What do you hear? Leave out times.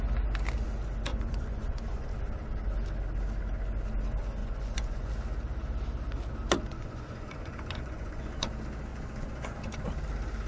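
Engine idling with a steady low hum. Sharp metal clicks come now and then.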